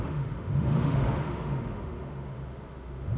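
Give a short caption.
Brabus Rocket 900's 4.5-litre twin-turbo V8 being revved while the car stands still, with its exhaust valves opened in Sport Plus mode. It revs up in several separate pulls, dropping back toward idle between them.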